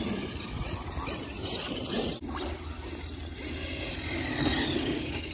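Electric radio-controlled cars, among them a Traxxas X-Maxx, driving across grass: the motors whine up and down in pitch over steady tyre and drivetrain noise.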